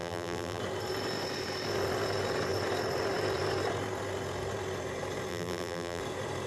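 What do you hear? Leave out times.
Bench grinder running with a steady hum while a lathe cutting tool is pressed against the spinning wheel in several passes, each pass adding a high grinding hiss, with short pauses between them.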